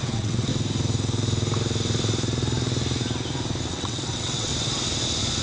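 A steady mechanical drone with a low hum, like an engine running evenly.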